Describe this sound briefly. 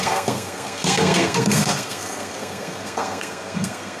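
Dishes being washed by hand in a stainless-steel sink: a pan scrubbed and steel utensils knocking and clattering in several short, irregular bursts.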